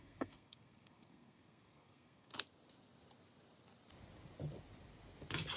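Small plastic parts handled on a tabletop, a hot glue gun and a 3D-printed housing: a few sharp light clicks, three in the first three seconds, with hush between. Soft handling rustle, a light bump and more small clicks come near the end.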